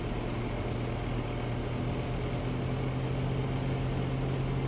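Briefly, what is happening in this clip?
Scania CN270UB city bus heard from inside the passenger cabin while under way: steady engine and road noise.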